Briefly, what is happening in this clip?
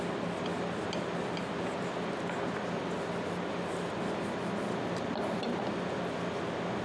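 Steady background hum with a few faint ticks.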